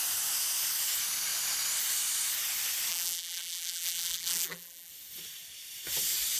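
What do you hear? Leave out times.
Compressed air hissing loudly out of a leaking quick-connect coupler fitting whose threads were sealed with dry, pre-applied red threadlocker.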